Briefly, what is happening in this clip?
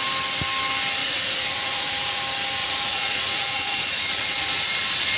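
Five-axis machining center's spindle turning a carbide ball-nose end mill at 6,000 rpm while high-speed milling a metal impeller. It makes a steady cutting whine with a high hiss, and several held tones that drop in and out as the cut moves over the blades.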